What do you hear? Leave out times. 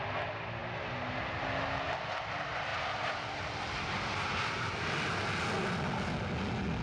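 Four Blue Angels F/A-18 Super Hornets taking off in formation, their twin turbofan jet engines giving a steady, loud roar.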